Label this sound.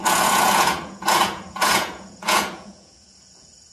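power drill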